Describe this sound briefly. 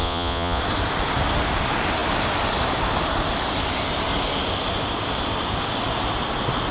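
Fountain water jets splashing continuously into the basin: a steady rushing hiss of falling water.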